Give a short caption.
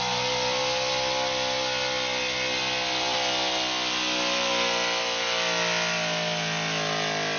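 Ford F-250 4x4 pickup engine under full load pulling a weight-transfer sled.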